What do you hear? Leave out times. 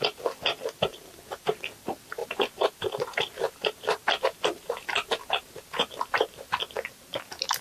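Close-miked biting and chewing of a butter-toasted sandwich with crisp lettuce: a steady run of crunchy chewing.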